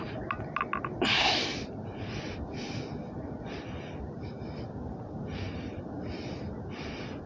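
A few light knocks, then a splash as a mulloway is lowered by hand into the river, followed by soft swishing of water about twice a second while the fish is held by the tail to recover.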